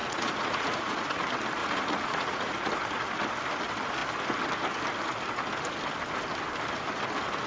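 Steady rain, a recorded rain-sound ambience falling evenly at a low level.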